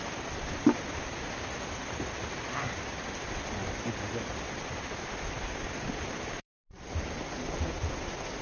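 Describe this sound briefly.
Steady rushing hiss like flowing water, with a continuous high whine above it and a few faint clicks.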